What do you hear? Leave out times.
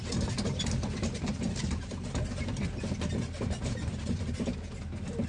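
Tourist road train's engine running as the carriages rattle and knock over rough farm tracks.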